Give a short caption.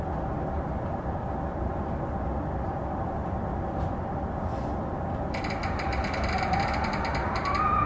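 Inside a JR E233 series electric train standing at a station: the on-board equipment hums steadily.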